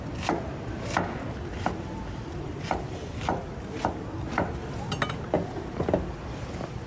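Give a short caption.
A knife chopping food on a cutting board.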